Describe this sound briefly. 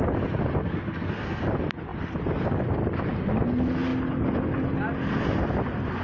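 A motorboat's engine running under way, with wind on the microphone and water rushing past the hull.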